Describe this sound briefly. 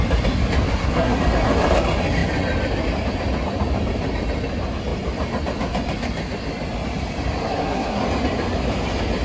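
Norfolk Southern freight train's cars (tank cars, refrigerated boxcars and centerbeam flatcars) rolling past close by: a steady rumble of steel wheels on the rails that swells and eases a little as the cars go by.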